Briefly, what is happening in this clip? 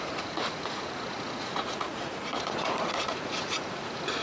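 Foam-board model airplane fuselage being handled over paper plans: scattered light ticks and taps.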